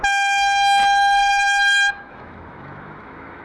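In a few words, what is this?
horn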